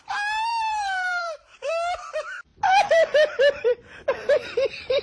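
A high voice gives one long wail that slides slowly downward, then a quick run of high-pitched laughs, about four a second.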